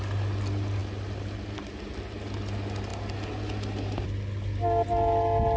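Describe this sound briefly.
G-scale model trains running on garden track with a low steady hum and a few clicks.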